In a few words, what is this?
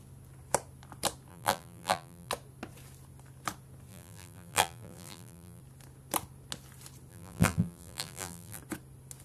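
slime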